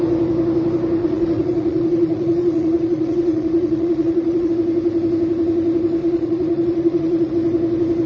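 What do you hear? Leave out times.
Air spray gun hissing as it sprays paint.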